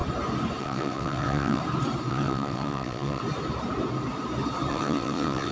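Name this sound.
machine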